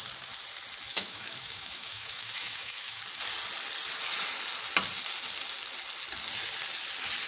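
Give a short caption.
Egg omelette with tomato and onion sizzling in oil in a metal frying pan.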